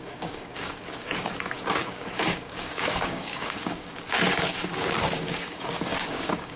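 Plastic courier parcel and bubble wrap being cut with a blade and torn open: irregular crinkling, crackling and ripping of plastic, starting about half a second in.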